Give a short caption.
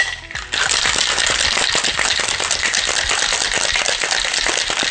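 Ice cubes rattling hard inside a Boston shaker, a steel tin capped over a mixing glass, shaken vigorously to chill and mix a cocktail.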